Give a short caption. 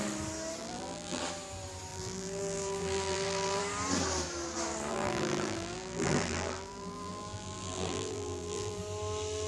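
Goblin 500 electric RC helicopter flying 3D manoeuvres: the whine of its Compass Atom 500 motor and the buzz of its main rotor swoop up and down in pitch again and again.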